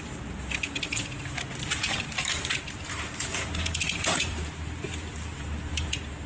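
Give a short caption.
PVC ceiling panels being handled and scored with a utility knife on a tile floor: scattered bursts of light plastic clicks and clatter.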